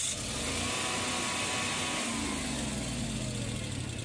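Early-generation Generac home standby generator engine running; about halfway through its pitch falls steadily as it slows down. It is shutting down on an overspeed fault.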